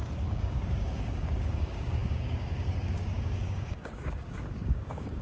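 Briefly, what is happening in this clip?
Outdoor urban ambience: a steady low rumble of traffic noise.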